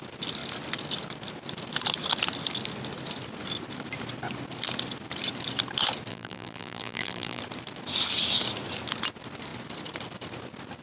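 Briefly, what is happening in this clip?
Close handling noise of fishing gear and a freshly caught bass: rustling with scattered sharp metallic clicks and jingles as the lure is worked out of the fish's mouth and the fish is hung on a clip.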